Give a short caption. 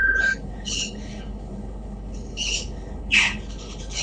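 Young blue-streaked lory calling in short spurts.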